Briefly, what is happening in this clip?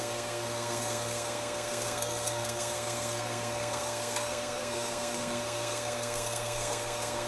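Steady whir and hum of fans running: a pellet stove and an electric heater powered from a portable power station that is working near its maximum load.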